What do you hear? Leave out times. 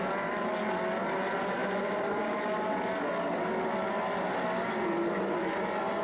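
Several Ferrari 458 Challenge race cars' V8 engines at high revs on track, their overlapping engine notes repeatedly climbing and falling as the cars accelerate and shift.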